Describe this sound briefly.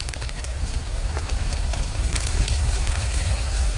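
Campfire burning.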